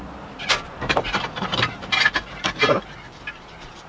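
Irregular metallic clicks and knocks, some briefly ringing, as a flat steel bar is positioned and marked in a manual flat-bar bender and its backstop screw is wound in. The clicks come mostly in the first three seconds, then it goes quieter.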